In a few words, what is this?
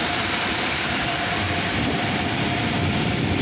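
passenger train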